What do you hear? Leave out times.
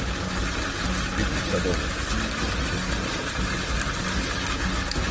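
Steady rush of water running into a fish pond, with a low steady hum beneath it.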